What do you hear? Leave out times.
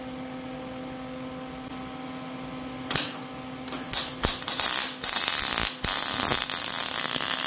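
Steel angle-iron pieces clicking and knocking as they are set and clamped on a steel welding fixture table, over a steady hum.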